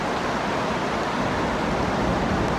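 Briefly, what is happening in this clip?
Steady hiss of heavy rainfall.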